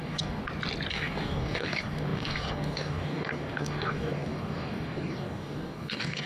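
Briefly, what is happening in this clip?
Water dripping and splashing from a wet landing net, with scattered light clicks and knocks as fishing gear is handled, over a steady low hum.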